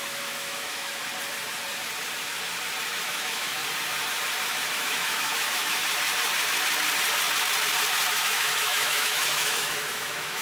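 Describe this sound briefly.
Wire-drawing machines running as they draw ER70S-6 steel welding wire.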